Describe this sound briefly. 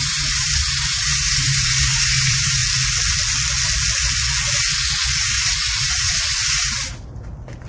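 Garden hose spray nozzle jetting water onto wet concrete, rinsing a treated stripe.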